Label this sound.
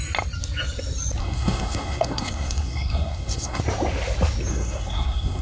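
taps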